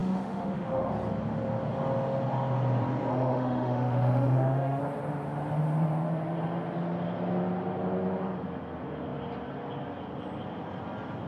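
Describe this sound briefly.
Engines of several amateur race cars running hard as they come through a corner one after another, their engine notes overlapping and rising and falling in pitch.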